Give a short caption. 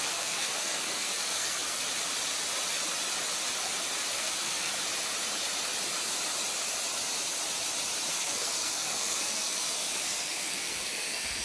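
Waterfall rushing.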